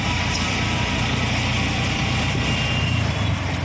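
Auto-rickshaw's small engine running steadily in city traffic, heard from inside the open cab along with road noise.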